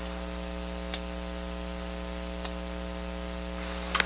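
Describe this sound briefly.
Steady electrical mains hum, with three faint clicks as a small switch board is handled and wiped in a cloth.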